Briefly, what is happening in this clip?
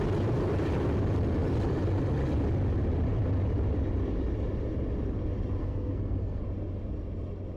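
Diesel locomotives of a Norfolk Southern freight train passing, their engines running loud and steady with a deep hum.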